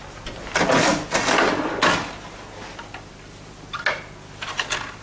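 A series of short sharp clicks and rattles in two bursts, about half a second in and again around three and a half seconds in, from money and a till being handled at a bar counter.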